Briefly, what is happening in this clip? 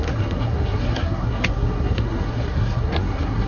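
Car engine running, a steady low hum heard from inside the cabin, with a few faint scattered clicks.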